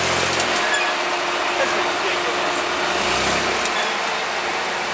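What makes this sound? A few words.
SUV engine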